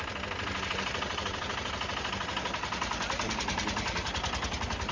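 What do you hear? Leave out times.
Diesel Peter engine (about 1000 cc) fitted to a loader rickshaw, running with a fast, even diesel knock over a low hum.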